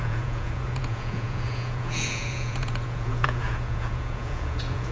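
Steady low electrical hum of the recording, with a few scattered sharp clicks of a computer mouse and a short hiss about halfway through.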